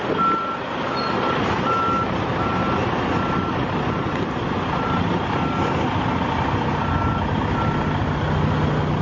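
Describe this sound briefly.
Semi tractor-trailer reversing slowly, its diesel engine running under a back-up alarm that beeps at one pitch, evenly spaced.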